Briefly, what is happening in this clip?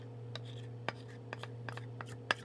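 Spatula scraping and knocking against a stainless steel mixing bowl while chocolate batter is poured into a foil-lined pan.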